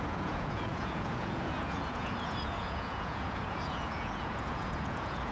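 Steady outdoor background noise, heavy in the low end, with faint short bird chirps now and then.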